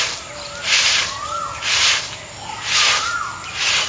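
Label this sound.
broom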